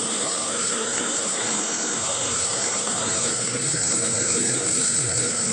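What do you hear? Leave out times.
Insects calling steadily in a high, continuous buzz that rises and falls slightly in strength, over a steady outdoor background hiss.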